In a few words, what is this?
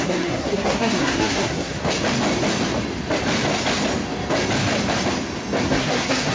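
freight train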